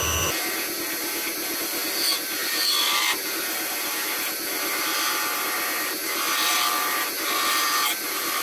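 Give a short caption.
Hand-held turning tool cutting a spinning brass bar on a woodturning lathe.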